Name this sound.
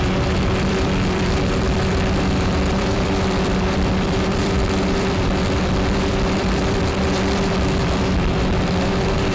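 model airplane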